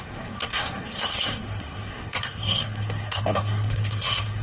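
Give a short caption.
Steel rod scraping and knocking inside a steel melting crucible, irregular metallic clinks and scrapes as leftover zinc residue is worked loose into a steel muffin tin. A steady low hum runs underneath.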